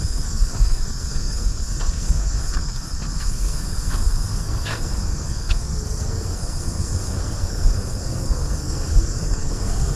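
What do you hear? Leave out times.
Cicadas droning in a steady, high, even buzz, with scattered light footsteps on a paved bush path.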